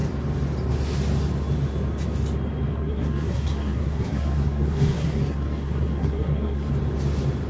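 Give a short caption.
Steady low room hum, with faint rustles of a silk saree being handled.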